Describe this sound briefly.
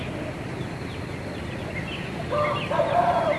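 Rooster crowing.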